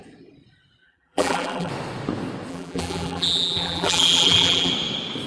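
A badminton rally in a large hall: sharp knocks from racket hits and players' feet on the court, the loudest about four seconds in, with a high squeak held through the second half. The sound cuts out for about half a second near the start, then comes back abruptly.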